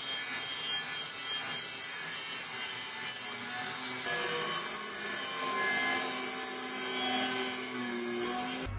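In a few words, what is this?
angle grinder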